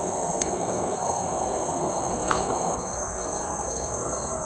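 Steady chorus of night insects such as crickets: a high, continuous trilling with a fainter, quicker pulsing call beneath it.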